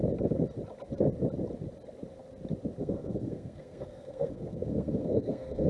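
Wind gusting over the microphone on an open bass boat, with water lapping at the hull; the gusts grow stronger near the end.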